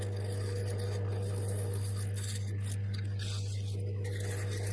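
Small belt-driven wood lathe running with a steady low hum while a hand-held turning tool scrapes across the face of a spinning wooden disc.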